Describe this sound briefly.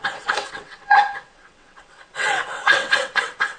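A woman laughing and gasping with excitement in quick breathy bursts.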